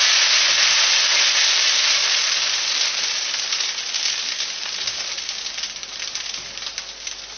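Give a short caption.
Dosa batter sizzling on a hot nonstick pan as it is spread thin with a ladle.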